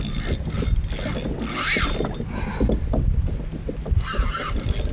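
Water sloshing against a fishing kayak's hull with wind on the microphone, and repeated knocks and clicks from the rod and reel as a fish is fought. A few short pitched sounds rise and fall, about two seconds in and again near the end.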